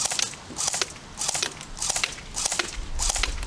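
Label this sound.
airsoft rifle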